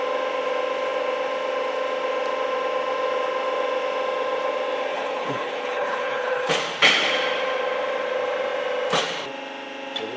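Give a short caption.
Ragache CP 70 section bender's roller drive running with a steady mechanical hum.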